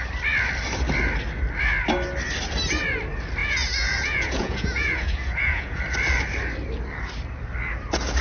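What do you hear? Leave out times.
Birds calling in quick series of short, arched, harsh calls.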